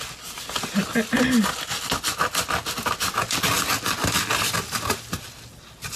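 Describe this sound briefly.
A padded paper mailer being torn open and crinkled by hand.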